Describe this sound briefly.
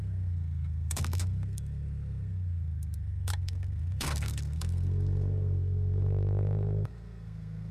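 Car engine rumbling low beside the tyre as the wheel rolls over objects, with several sharp cracks and a stretch of crunching and crackling as plastic toys and food are crushed under it.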